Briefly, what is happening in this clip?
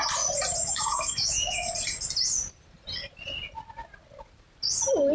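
Small birds chirping.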